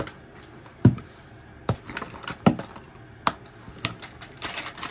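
A string of sharp taps and knocks, five or six of them roughly a second apart, the loudest about a second in and near the middle, with a softer rustle near the end.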